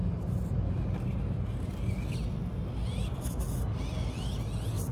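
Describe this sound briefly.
Axial SCX24 micro RC rock crawler driving over rocks.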